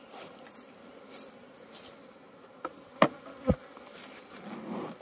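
Honey bees buzzing around an open hive, a steady hum that swells briefly near the end. A little under three seconds in come two sharp knocks about half a second apart, the loudest sounds, as the wooden hive parts are handled.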